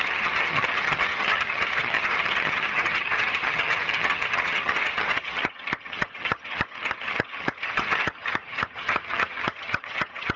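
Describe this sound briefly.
Theatre audience applauding.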